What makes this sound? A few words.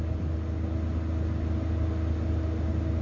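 car park noise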